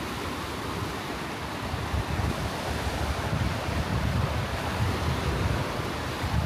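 Small waves breaking and washing over a rocky shore, with wind gusting across the microphone and rumbling more strongly from about two seconds in.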